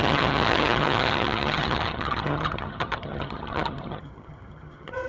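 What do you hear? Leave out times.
Car-to-truck collision heard through a dash cam: loud engine and road noise.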